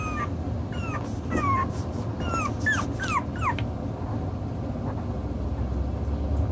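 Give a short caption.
Six-week-old Toy Poodle puppies whimpering and yipping.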